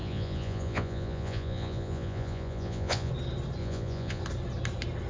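Small LED flashlight's switch clicked about seven times at uneven intervals, cycling through its three light settings. The loudest click comes a little after two and a half seconds in.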